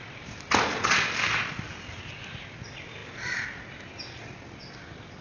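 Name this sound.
bird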